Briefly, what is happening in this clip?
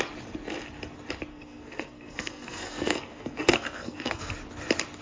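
Close-miked chewing of crunchy cornstarch.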